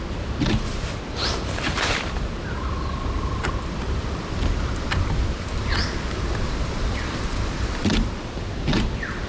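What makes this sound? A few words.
camera shutter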